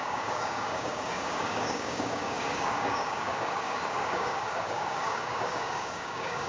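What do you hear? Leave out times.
Electric commuter trains running on elevated tracks: a steady loud din of wheels on rail, with motor whines that glide up and down in pitch.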